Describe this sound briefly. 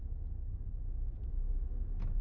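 Car cabin noise while driving: a steady low rumble of engine and road.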